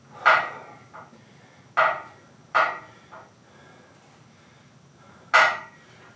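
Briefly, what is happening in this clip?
A man's sharp, forceful breaths, about six short puffs spaced irregularly, with one longer breath shortly before the last puff, as he strains through a held single-leg isometric ankle exercise.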